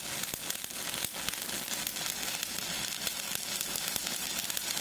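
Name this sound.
welding arc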